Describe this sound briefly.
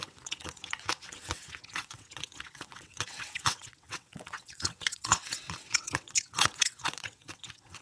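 Close-miked chewing and wet mouth sounds of a person eating seafood: a dense, uneven run of small sharp clicks and squelches.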